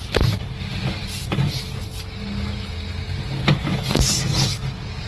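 Sewer inspection camera being pulled back through a 6-inch lateral pipe: a steady low mechanical hum with two sharp knocks, about half a second in and about four seconds in.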